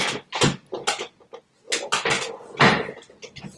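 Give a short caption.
Close-up wet mouth noises of a sandwich being chewed.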